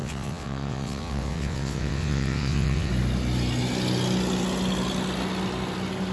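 A motor vehicle engine running close by, growing louder toward the middle, with its hum moving to a higher pitch about three and a half seconds in.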